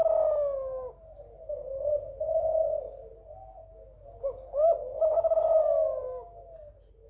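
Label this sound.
spotted dove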